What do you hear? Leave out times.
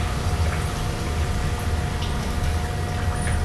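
Stir-fried vegetables and chicken sizzling softly in a wok after soy sauce was poured on, with scattered faint crackles over a steady low hum.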